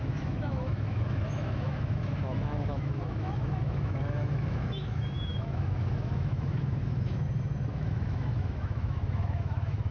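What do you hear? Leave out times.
Busy market street ambience: people talking among themselves, with motorbike engines running and a steady low hum throughout.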